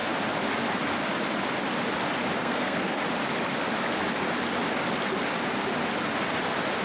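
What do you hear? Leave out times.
Shallow stream flowing over rocks.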